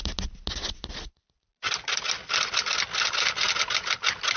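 A fast, even run of sharp clicks, about six a second, like typewriter keys, starting about one and a half seconds in after a short silence; a few scattered clicks come before the silence.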